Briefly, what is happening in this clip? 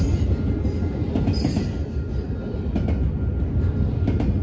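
Double-stack intermodal container train rolling past at close range.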